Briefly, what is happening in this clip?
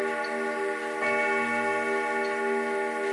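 Junghans Westminster chime grandfather clock striking the hour.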